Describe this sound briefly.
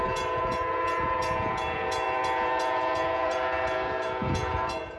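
Amtrak locomotive's K5LA five-chime air horn sounding as the train approaches.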